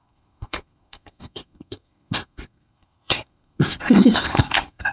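A scattered run of sharp clicks and snaps, then from about four seconds in a louder burst of laughter mixed with crackling.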